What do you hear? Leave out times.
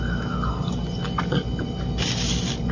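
Close mouth sounds of eating fufu and meat in soup by hand: wet chewing and finger-licking.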